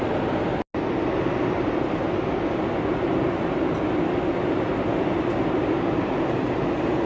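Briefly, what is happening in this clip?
Steady cabin noise inside a Boeing 747-400 in cruise: a constant rush of airflow and engines with a low hum.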